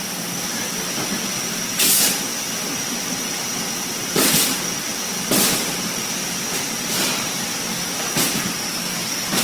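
Commercial conveyor dishwasher running with a steady hum and a constant high whine, broken by about six loud sudden clunks at uneven intervals of one to two seconds, the loudest about one and a half seconds in.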